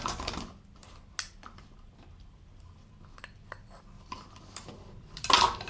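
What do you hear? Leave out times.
Spoon clinking and scraping against a bowl as curd is spooned into the flour. It comes in three bursts.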